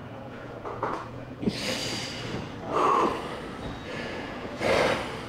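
A man breathing out hard through the nose three times while straining in bodybuilding poses, the middle breath loudest.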